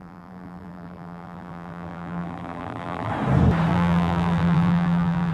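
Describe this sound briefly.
Bentley Continental GT3-R's twin-turbo V8 through its titanium exhaust as the car drives by at a steady engine speed.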